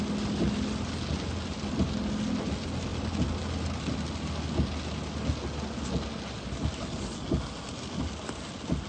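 Heavy rain pattering on a car's roof and windshield, heard from inside the moving car as a steady hiss with many small sharp ticks, over the low steady hum of the car driving on the wet road, which eases off about eight seconds in.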